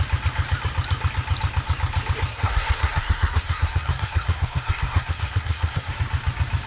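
Engine running steadily at low speed: a low, even chugging of about nine beats a second, with a few faint clicks about two and a half seconds in.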